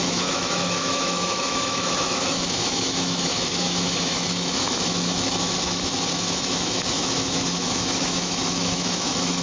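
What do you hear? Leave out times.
CNC milling machine cutting an aluminium part with an end mill: a steady machining hum over a high hiss.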